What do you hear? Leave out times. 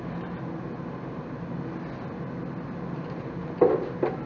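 Sheet-metal door panel of a Goodman furnace being set back in place.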